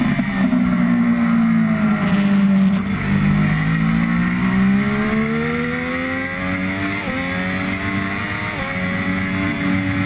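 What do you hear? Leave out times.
Triumph Daytona 675R's three-cylinder engine at full race pace: the engine note climbs as the bike accelerates through the gears and drops away under braking and downshifts, over and over.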